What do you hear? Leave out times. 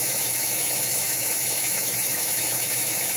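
Electrolux Top 8 top-loading washing machine running steadily: a constant motor hum with a hiss over it and no pauses.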